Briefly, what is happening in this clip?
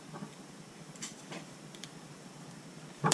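Handling noise at a workbench: a few faint clicks.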